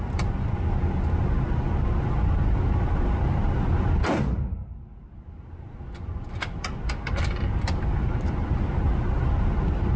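.308 bolt-action rifle firing one shot about four seconds in, the loudest moment, with the background dropping away briefly after it. A couple of seconds later comes a quick run of metallic clicks as the bolt is worked up, back, forward and down to chamber the next round. A steady rumbling noise sits underneath throughout.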